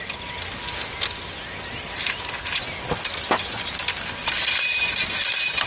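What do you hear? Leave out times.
Flintlock musket being handled in loading drill: scattered light clicks and clinks.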